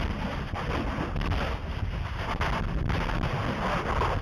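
Lava exploding where the flow meets the sea: a loud, continuous roar crowded with short blasts. Wind buffets the microphone.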